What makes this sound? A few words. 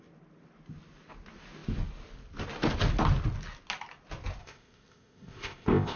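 thrown object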